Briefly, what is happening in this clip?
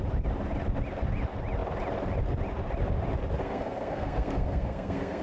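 Helicopter hovering overhead with its rotor running steadily, holding a slung load, with wind buffeting the microphone.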